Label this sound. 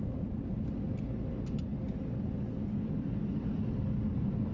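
car wash dryer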